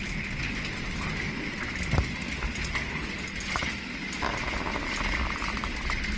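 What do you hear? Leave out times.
Water-balanced cliff railway car rolling down its steep track: a steady running rumble and rattle of the wheels on the rails with a high-pitched hum, broken by a few sharp clicks.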